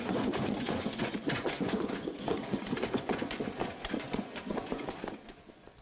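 Rapid, dense clattering and rattling of small hard objects, which fades away about five seconds in.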